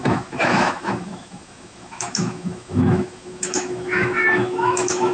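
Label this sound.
computer mouse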